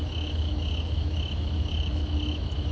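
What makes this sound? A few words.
insects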